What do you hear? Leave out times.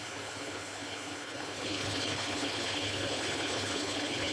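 Boxford lathe running steadily, turning down a metal blank for a thumb screw.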